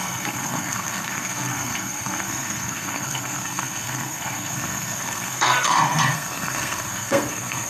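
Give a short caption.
Curry liquid bubbling steadily as it simmers in the pan.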